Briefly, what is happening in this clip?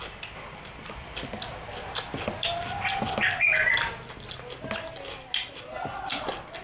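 Close-up eating sounds: chewing and wet mouth clicks and smacks from someone eating fried rice and cucumber by hand.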